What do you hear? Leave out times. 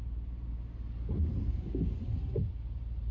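Car driving: a steady low rumble of engine and road.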